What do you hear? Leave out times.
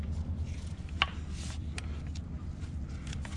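Metal parts and hand tools clinking and clicking while motorcycle parts are handled and fitted.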